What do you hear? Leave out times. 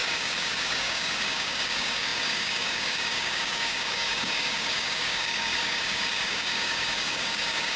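Band sawmill running steadily, its engine and blade turning with an even, unchanging hum.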